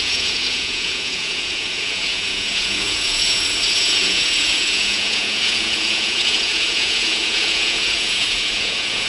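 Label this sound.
roller slide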